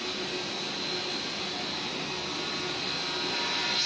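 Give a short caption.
PVC wood-plastic board extrusion line running.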